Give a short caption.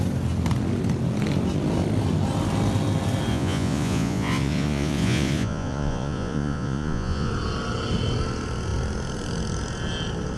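Mini bike engines running during a ride, in several cut-together clips.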